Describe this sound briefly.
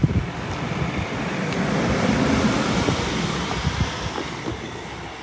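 A road vehicle driving over the level crossing.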